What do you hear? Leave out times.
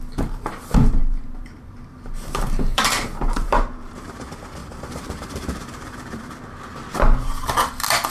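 Handling noise as a hockey card box is worked open: scattered taps, knocks and scrapes of cardboard packaging against the counter, with stretches of rustling. A faint steady hum runs underneath.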